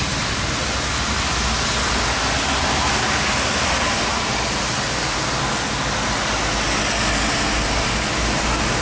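Steady city street traffic noise: the even hiss of cars running on a wet road.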